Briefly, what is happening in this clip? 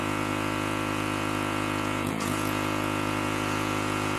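Pressure washer running steadily, a constant engine-and-pump drone with spray hiss.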